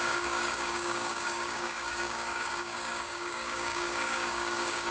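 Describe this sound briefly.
Harbor Freight 1x30 belt sander running steadily, a constant motor hum and belt hiss.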